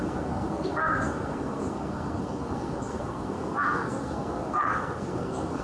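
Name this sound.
animal call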